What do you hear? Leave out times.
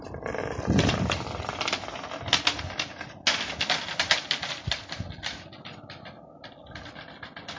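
A small two-wheeled wire-basket cart rattling as a dog pulls it over grass and concrete.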